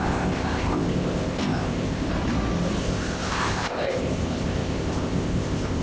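Steady low rumble of a large, busy indoor hall, with indistinct murmured voices.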